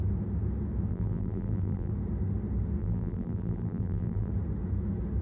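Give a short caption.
Chicken wings frying in shallow oil in a karahi, a steady sizzle under a low, even rumble.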